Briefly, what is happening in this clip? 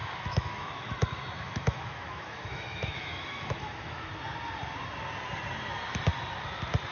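Volleyballs being hit and bouncing in a gym: sharp smacks at irregular intervals over a steady murmur of spectators.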